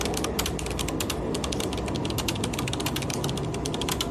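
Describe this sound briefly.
Tyne and Wear Metro train pulling into the platform.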